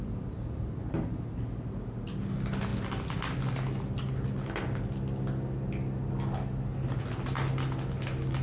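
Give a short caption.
Crinkling and rustling of a plastic snack wrapper as a hand digs into it for biscuits, with chewing.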